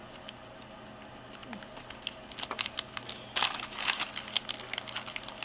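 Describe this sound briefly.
Crinkling and rustling of a plastic parts bag, with light clicks and taps, as another new capacitor is taken out by hand.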